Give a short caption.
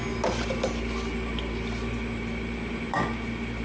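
Metal knocks and scrapes of a steel spoon against an aluminium pressure cooker and a steel bowl as curry is spooned out, a handful of separate clanks over a steady low hum.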